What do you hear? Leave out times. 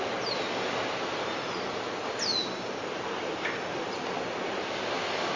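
Steady wash of sea surf and wind.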